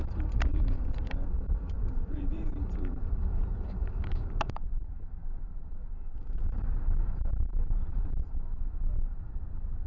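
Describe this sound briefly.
Car cabin noise from inside a moving car: a steady, loud low rumble of road and engine noise, with indistinct voices now and then.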